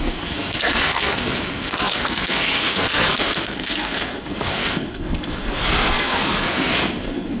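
Rustling and scraping with scattered small clicks as a roach is pulled out through an ice-fishing hole and handled on the ice, coming in two bouts of activity.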